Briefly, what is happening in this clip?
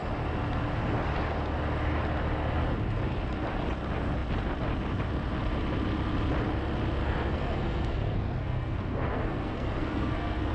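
Small motorbike's engine running steadily under way, with road and wind noise.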